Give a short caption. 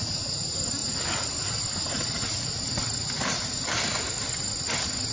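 Steady, high-pitched chirring of an insect chorus, as two unbroken high tones.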